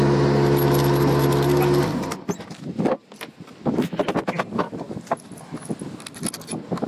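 A loud, steady machine hum with a held pitch cuts off suddenly about one and a half seconds in. After it come small metallic clicks and rattles of a hex nut and washer being spun by hand down a steel bolt set in a wooden plank.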